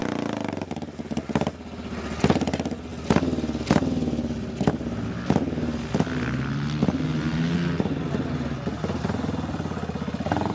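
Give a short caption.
Speedway motorcycle's single-cylinder engine, push-started and running.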